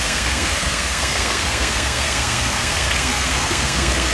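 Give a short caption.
Many small fountain jets splashing steadily into a pool, an even, unbroken hiss of falling water, with a steady low rumble underneath.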